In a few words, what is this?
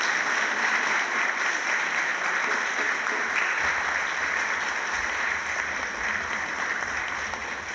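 applause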